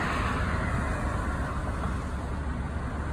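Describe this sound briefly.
Street traffic: cars pass one after another, each a swell of tyre and engine noise, over a steady low engine rumble.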